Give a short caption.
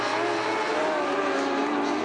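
Several dwarf cars' motorcycle engines racing together on a dirt oval. The engine notes keep rising and falling as the cars accelerate and lift around the track.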